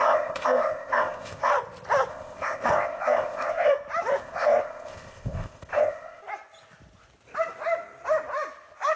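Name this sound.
dog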